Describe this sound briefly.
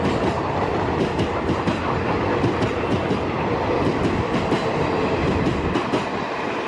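ICF passenger coaches rolling past at speed, their wheels clicking over the rail joints in a quick clickety-clack over a steady rumble.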